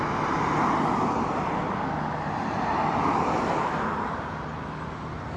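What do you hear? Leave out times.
Highway traffic: cars and minibuses passing close by one after another, the tyre and engine noise swelling and fading with each vehicle, over a continuous road noise.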